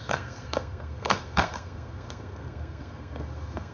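Sticky fluffy slime being pressed and kneaded by hand, giving sharp wet clicks and pops, four close together in the first two seconds and fainter ones after, over a low steady hum. The slime is still sticky, short of activator.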